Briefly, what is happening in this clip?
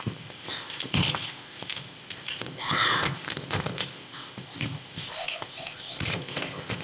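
Camera quick-release mount parts and a camera body being handled: irregular small clicks, clacks and knocks of metal and plastic, as the camera is set down on the desk and the mount is worked on the tripod head.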